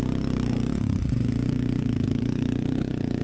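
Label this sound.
motorcycle engine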